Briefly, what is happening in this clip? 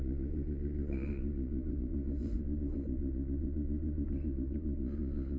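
Turbocharged Suzuki Hayabusa's inline-four engine idling loudly and steadily, with a fast, even pulse.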